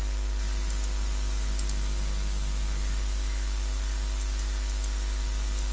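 Steady electrical hum with a stack of overtones and a hiss of recording noise, with a few faint mouse clicks.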